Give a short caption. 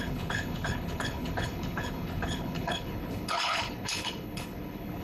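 Light metal clinks and ticks.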